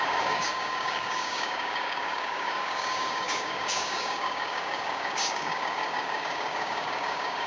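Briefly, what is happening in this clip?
Semi-trailer truck running: a steady hiss with a steady whine through it and scattered clicks and knocks.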